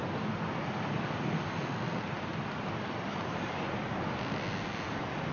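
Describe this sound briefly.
Snowstorm wind blowing steadily.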